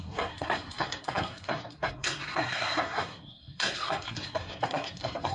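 Metal ladle knocking and scraping in a pan of chickpea curry as it is stirred: a run of irregular sharp clicks, with a longer rasping stretch about halfway.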